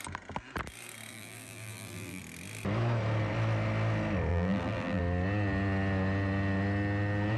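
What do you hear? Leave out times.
Stihl 088 two-stroke chainsaw engine driving a home-built surface-drive outboard on a small boat, running steadily at speed.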